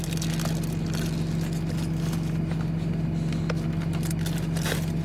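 Light rustling of a paper food wrapper and takeout bag, with a few faint small clicks, over a steady low hum inside a car cabin.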